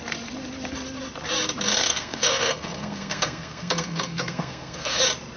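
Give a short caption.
Leather lace being pulled through the lace holes of a leather baseball glove (a Kubota Slugger hardball infielder's glove) during relacing.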